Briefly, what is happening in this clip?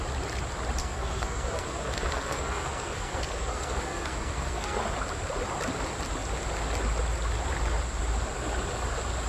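Fast-flowing river water rushing steadily over rocks.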